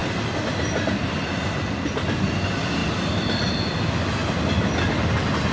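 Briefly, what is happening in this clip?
Empty intermodal spine cars of a freight train rolling past: a steady rumble and clickety-clack of wheels on the rails. Brief wheel squeals sound now and then.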